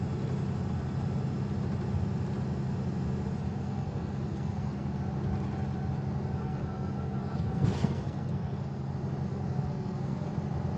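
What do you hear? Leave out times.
MAN Lion's City bus driving along, heard from inside the passenger cabin: a steady low engine drone with road and tyre noise.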